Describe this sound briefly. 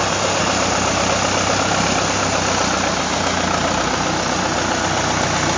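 Fiat 780 R tractor's diesel engine idling steadily.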